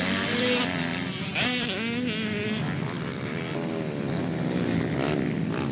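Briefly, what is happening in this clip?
Several motocross dirt bikes racing past on a dirt track, their engines revving up and falling off over and over as the riders work the throttle. Several engines overlap, each rising and falling in pitch.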